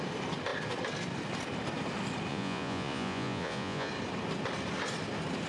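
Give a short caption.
Freight train of tarpaulin-covered wagons rolling past.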